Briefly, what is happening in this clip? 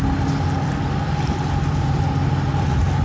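Low, steady drone of the coast guard ship Limnos's engines, holding a constant pitch as the ship cruises past under way, over an even hiss.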